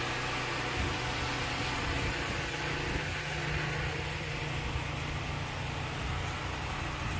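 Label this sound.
engine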